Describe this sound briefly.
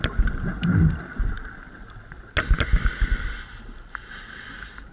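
Scuba diver breathing through a regulator underwater.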